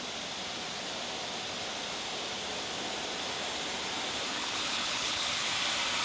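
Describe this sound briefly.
EF65 electric locomotive running light past on the rails.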